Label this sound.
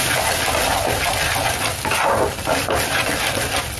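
frying food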